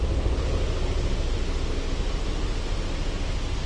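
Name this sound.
metal knocks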